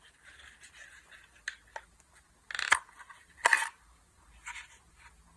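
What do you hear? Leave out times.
Fixed-blade knife handled in and drawn from its moulded Kydex sheath. Soft handling rustle comes first.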